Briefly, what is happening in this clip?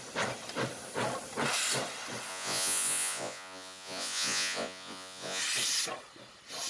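Steam locomotive pulling a passenger train away.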